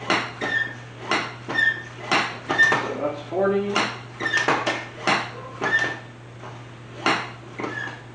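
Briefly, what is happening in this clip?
Double-cylinder foot pump worked steadily by foot to inflate a bicycle tyre.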